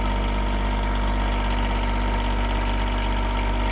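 John Deere 1025R compact tractor's three-cylinder diesel engine idling steadily.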